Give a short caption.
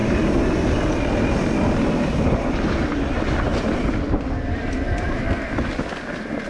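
Mountain bike riding over rough, rocky ground: steady wind rumble on the camera microphone mixed with constant rattling and knocking of the bike.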